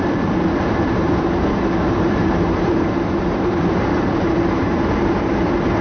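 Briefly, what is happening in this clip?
Paint booth ventilation fans running: a loud, steady drone with a constant hum through it.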